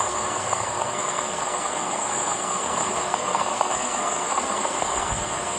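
Steady high-pitched insect chorus buzzing, over a low even hiss.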